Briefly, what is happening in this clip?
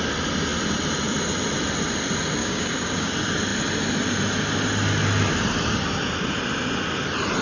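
Gas torch flame burning steadily with a jet-like rush.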